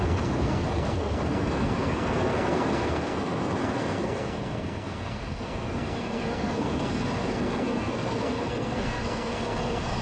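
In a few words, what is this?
freight train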